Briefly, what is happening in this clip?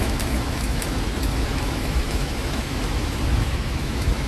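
Rain falling steadily, with many sharp drop ticks on nearby surfaces over a low rumble.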